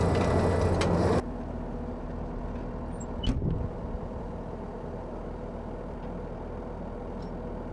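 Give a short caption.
John Deere 333G compact track loader running a Reist Rotorake power rake under load, the engine working hard as the spinning rake tears through sod and topsoil.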